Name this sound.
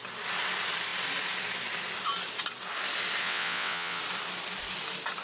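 frying meat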